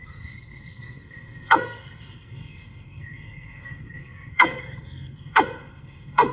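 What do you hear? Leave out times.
Female watercock (ayam-ayaman) calling.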